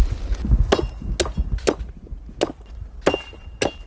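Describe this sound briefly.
A blade chopping wooden stakes to a point against a log: a few scattered strikes.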